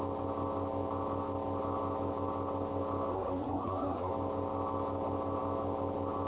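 Steady electrical hum: a low buzz with a stack of even overtones and a faint regular throb, unchanging throughout.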